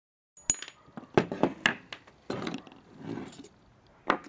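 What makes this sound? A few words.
hammer and punch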